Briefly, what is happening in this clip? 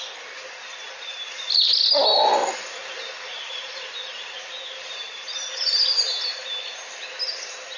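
Wild songbirds singing in several short bursts of high chirping and warbling notes.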